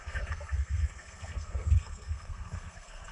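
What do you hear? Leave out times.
Underwater pond sound picked up by a submerged camera: a low, uneven rumble of moving water that swells and fades, with a few faint clicks.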